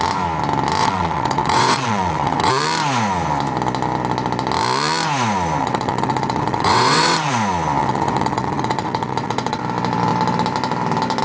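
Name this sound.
RC buggy engine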